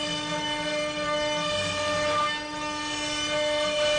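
ShopBot CNC router spindle running with a steady whine, its end mill ramping down into plywood and cutting, with the rasp of chips being cut under the whine. The sound dips briefly about two and a half seconds in.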